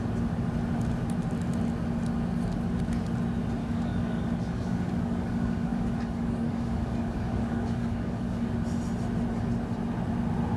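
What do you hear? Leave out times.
E5 series Shinkansen running at speed, heard from inside the passenger cabin: a steady rumble from the wheels and running gear with a constant low hum.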